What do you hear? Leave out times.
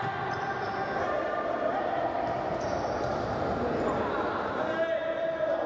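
Futsal being played on an indoor court in a large, echoing hall: the ball thuds when kicked, shoes squeak briefly on the wooden floor, and players call and shout to each other throughout.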